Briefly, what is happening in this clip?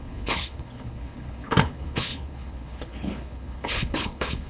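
Short, faint puffs of air hissing from the air valve of a front fork tube, about ten in all, as a pencil tire gauge is pressed onto it to read and bleed the fork's air pressure.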